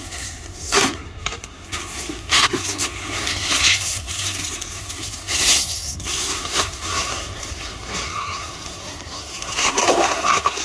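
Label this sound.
plastic bag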